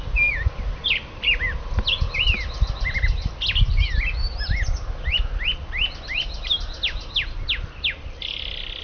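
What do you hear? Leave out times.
Songbirds singing continuously, with many quick rising and falling chirps and repeated trills.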